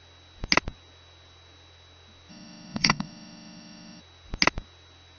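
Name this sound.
computer mouse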